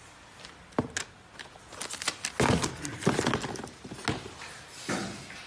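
Handling noises of a leather sneaker being put down onto a cardboard shoebox: a loud thunk about two and a half seconds in among scattered clicks and knocks.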